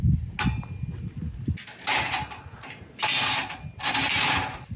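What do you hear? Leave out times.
Steel rebar being slid through the wire stirrups of a reinforcement cage.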